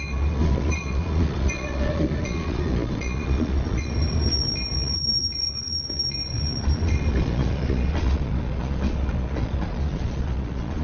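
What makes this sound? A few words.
freight train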